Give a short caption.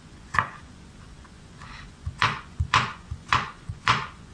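Kitchen knife chopping garlic cloves on a bamboo cutting board. Loud, separate strikes come first.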